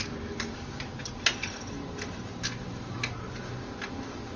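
Light, irregularly spaced mechanical clicks from the printer's mechanism being turned back by hand, over a faint low hum.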